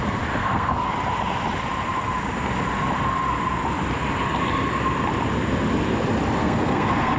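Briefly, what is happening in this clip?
Steady road traffic on a busy highway bridge: a continuous wash of tyre and engine noise from passing cars and trucks, with a faint steady whine running through it.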